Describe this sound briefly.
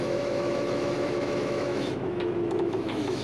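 Rotator wrecker's diesel truck engine running steadily.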